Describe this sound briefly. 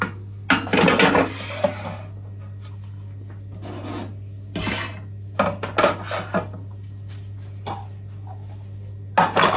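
Wooden tray and ceramic bowls being set down and shifted on a gas stove's metal pan supports.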